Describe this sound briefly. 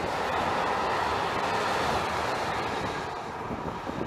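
Freight train of pressurised gas tank wagons rolling past.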